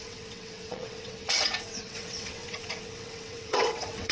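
Whole spices (bay leaf, cinnamon, cloves, peppercorns) dropped into hot vegetable ghee in a metal pot, each landing with a short sizzling crackle. There are three of them: one midway and two close together near the end.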